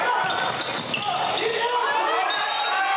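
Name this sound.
basketball game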